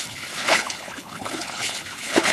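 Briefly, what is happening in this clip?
Water being scooped and bailed out of a shallow muddy pool with a bucket.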